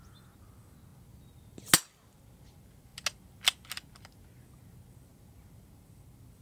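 A CZ 457 Royal .22 LR bolt-action rifle firing one ultra-low-noise, low-velocity round about two seconds in, a single sharp crack. About a second later come three quieter clicks in quick succession, the bolt being worked to chamber the next round.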